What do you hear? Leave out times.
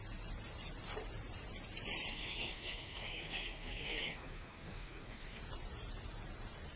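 Steady, high-pitched chorus of insects, shrilling without a break.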